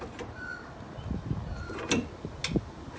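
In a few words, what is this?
metal parts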